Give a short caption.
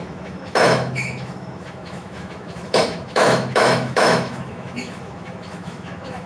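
Hammer blows on steel in a welding workshop.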